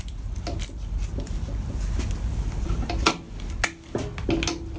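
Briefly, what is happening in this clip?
Pliers clicking and scraping on a steel cotter pin at the motorcycle frame's side-stand pivot as the pin is worked out, over a low steady hum.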